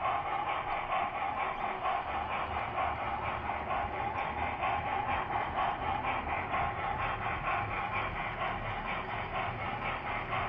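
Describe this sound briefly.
Model train rolling on track: a steady rattling clatter of metal wheels on rails with fast, fine clicking throughout.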